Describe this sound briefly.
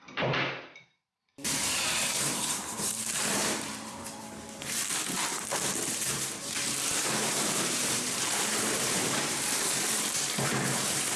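A cordless drill runs in two short bursts, driving screws. After a cut comes a long, loud stretch of irregular handling noise with knocks and scrapes.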